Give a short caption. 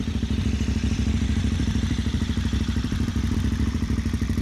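KTM 990 Super Duke's V-twin engine idling steadily through LeoVince SBK Oval Evo II slip-on silencers.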